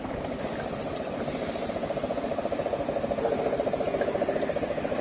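Crickets and other night insects calling steadily, with a high chirp repeating about three times a second over a lower rapid trill that swells in the middle and eases near the end.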